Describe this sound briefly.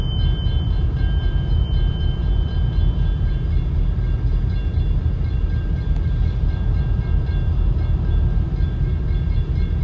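Two EMD GP60M diesel locomotives, with 16-cylinder two-stroke engines, pulling freight cars slowly across a grade crossing, giving a steady low rumble heard from inside a waiting car. The crossing bell rings steadily over it.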